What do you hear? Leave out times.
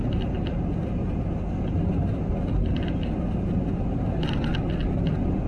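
Airbus A321 takeoff roll heard inside the cabin: a steady rumble of engines at takeoff power and wheels on the runway, with light clicks and rattles scattered through it.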